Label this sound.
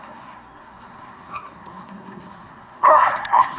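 dog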